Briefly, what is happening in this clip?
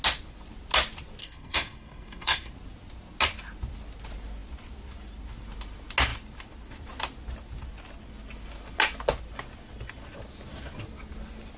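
Plastic snap clips of a laptop's front screen bezel popping loose as it is pried off the display lid.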